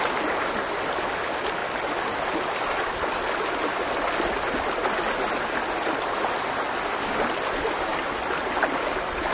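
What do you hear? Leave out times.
Shallow, rocky river running over cobbles in a riffle, heard close to the water: a steady, even rush of water.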